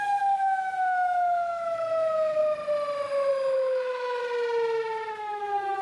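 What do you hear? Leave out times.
Electric drive motor and rotor of a motor–generator test rig spinning down: a whine with several overtones that falls smoothly and steadily in pitch as the rotor coasts to a lower speed.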